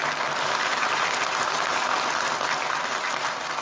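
Sliced vegetables sizzling in a hot wok with oil as they are stir-fried and tossed, a dense steady crackle.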